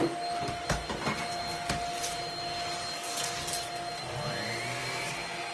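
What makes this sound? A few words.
vacuum cleaner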